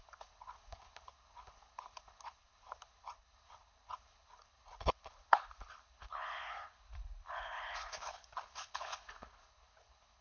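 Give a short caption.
Steel reamer of a Victorinox Farmer X Alox pocket knife twisting and grinding into bone, giving scraping, crunching strokes with small clicks in between.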